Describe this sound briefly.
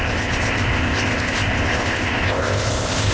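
Loram rail undercutter work train and its loaded ballast hopper cars rolling past and away: a steady low diesel engine hum with the rumble of the train, fading gradually as it recedes.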